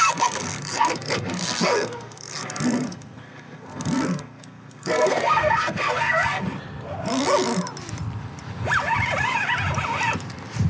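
A man's wordless excited exclamations and strained cries in several short bursts of rising and falling pitch, with pauses between, while he plays a hooked pike on a bent spinning rod.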